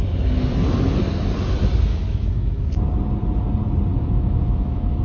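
Road noise inside a moving car on a snow-covered highway: a steady low rumble of tyres and engine. About two and a half seconds in there is a click, followed by a faint steady tone.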